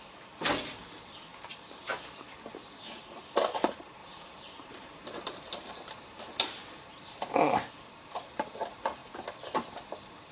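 Handling noise on a workbench: irregular clicks and knocks as coaxial cables, connectors and a meter are picked up, fitted and set down, the loudest about a second in and again near the middle.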